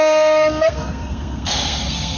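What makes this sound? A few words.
train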